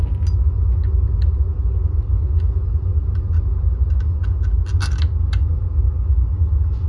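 Light metal clicks and clinks as the halves of a Ford alternator and its bolts are handled and fitted together, with a quick run of clinks about four and a half seconds in, over a steady low hum.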